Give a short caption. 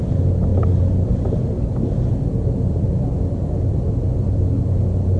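An engine running steadily with a low rumble and hum.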